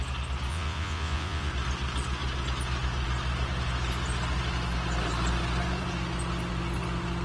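Farm tractor's diesel engine running steadily under load as it pulls a mounted plough through the soil, its note rising slightly about five and a half seconds in.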